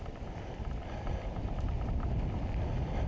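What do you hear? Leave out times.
Wind buffeting the microphone over the low rumble of a mountain bike rolling along a dirt trail, with a few sharp clicks and rattles from the bike.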